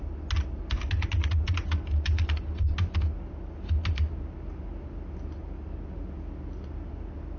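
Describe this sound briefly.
Typing on a computer keyboard.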